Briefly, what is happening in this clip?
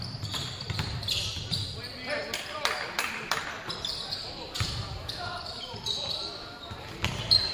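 Basketball dribbling and bouncing on a hardwood gym floor, with players' and spectators' shouts echoing in the large hall.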